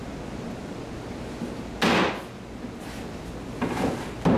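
Wooden knocks as a cabinet face frame is pressed onto the cabinet box: one sharp knock about two seconds in, a few lighter knocks, then another sharp knock near the end.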